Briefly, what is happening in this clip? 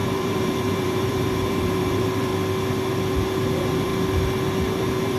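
Steady machine hum with a constant mid-pitched tone and a hiss over it, unchanging throughout.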